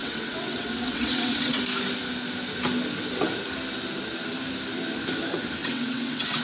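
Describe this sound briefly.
A metal spatula and fork clink and scrape on a steel teppanyaki griddle as food is chopped and turned, with irregular sharp clicks over steady sizzling of frying vegetables and meat.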